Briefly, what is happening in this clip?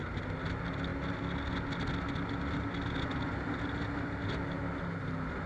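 Jet boat engine running at speed, its pitch dipping and rising a few times as the throttle changes, over a steady rush of noise from the boat moving through the water.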